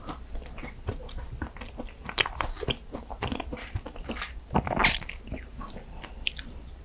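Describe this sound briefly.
Close-miked biting and chewing of Portuguese egg tarts, the flaky pastry crust crunching and crackling in irregular bursts of sharp clicks.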